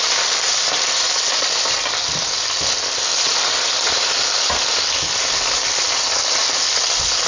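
Chicken pieces sizzling in hot oil in a frying pan: a steady frying sizzle as they brown. A few light knocks come from the slotted spatula against the pan as the thighs are lifted out.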